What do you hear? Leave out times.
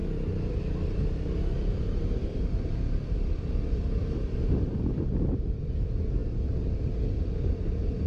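KTM Duke motorcycle engine running under way.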